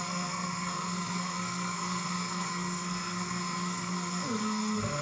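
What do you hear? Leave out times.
EMCO F1 CNC milling machine facing aluminium: the spindle and end mill run steadily with a high hiss and whine while the axis feed drives add lower whining tones.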